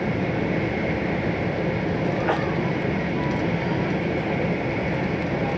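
Steady running noise of an E4 series Max Shinkansen at speed, heard inside the cabin from the upper deck of a motor car, with a faint steady high whine. A single sharp click comes about two seconds in.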